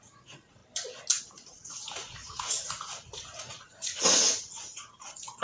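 Eating by hand: fingers mixing rice and chicken curry on steel plates, and chewing, heard as a string of short, irregular soft noises, with one louder noise about four seconds in.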